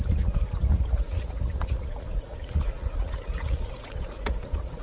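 Small plastic fishing boat under way on the water, with wind buffeting the microphone in an irregular low rumble that is strongest in the first second or so. A faint steady hum runs underneath.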